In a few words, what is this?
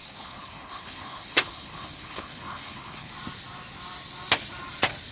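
knocks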